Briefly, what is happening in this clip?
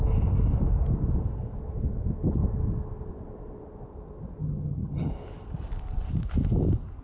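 Wind buffeting the microphone in a low rumble.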